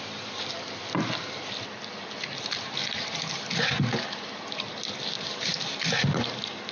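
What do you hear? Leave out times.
Kitchen knife cutting and slicing boiled pork trotters.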